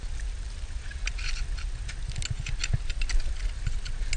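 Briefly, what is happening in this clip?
Ice axes and climbing gear clicking, tapping and scraping on snow-covered rock during mixed climbing.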